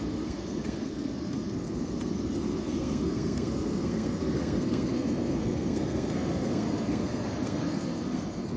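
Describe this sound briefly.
Ocean surf breaking on the beach: a steady rushing noise that swells and eases slowly as the waves come in.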